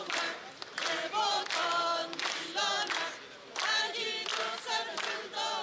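Crowd of marchers singing together in unison, in short sung phrases with brief gaps between them.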